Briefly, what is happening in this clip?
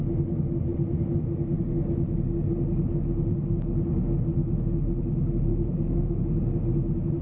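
Claas Lexion combine harvester running steadily under load, heard from inside its cab: a constant low drone with a strong steady hum, while it harvests and unloads wheat.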